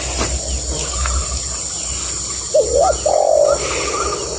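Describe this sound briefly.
Spotted dove cooing.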